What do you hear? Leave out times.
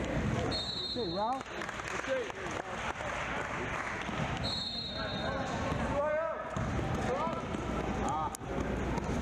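Basketball game in a gym: the ball bouncing on the hardwood floor over and over, with voices echoing around the hall.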